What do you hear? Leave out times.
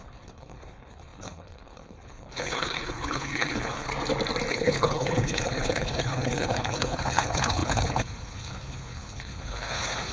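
Instant noodles cooking in a pan.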